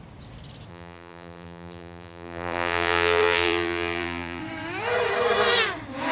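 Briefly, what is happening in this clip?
Quadcopter drone's motors and propellers whining in fast flight, the pitch rising and falling with throttle. It swells loud in several passes.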